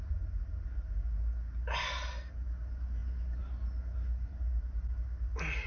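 A steady low rumble throughout, with two short breathy exhalations of effort, about one and a half seconds in and again near the end, as a man strains a wrench against a seized brake caliper bolt.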